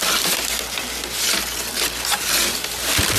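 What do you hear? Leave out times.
Bubble wrap crinkling and rustling in irregular bursts as it is pulled off a hard plastic prop, with a few sharper knocks.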